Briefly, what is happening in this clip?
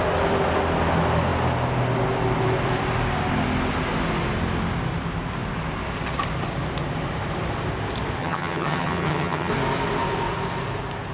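Steady rumble of motor traffic, its engine tones shifting up and down.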